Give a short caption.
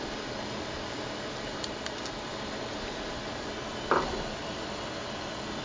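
Steady background hiss of shop air noise.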